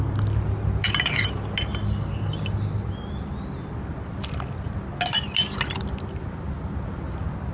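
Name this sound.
spoon and bowl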